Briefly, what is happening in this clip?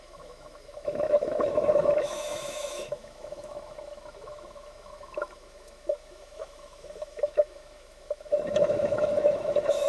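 A scuba diver breathing through a regulator underwater.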